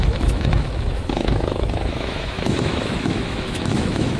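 Fireworks display: aerial shells bursting with booms and sharp crackles in quick succession, over a steady low rumble.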